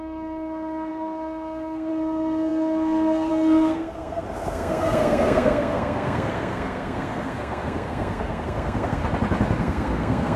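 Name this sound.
passing train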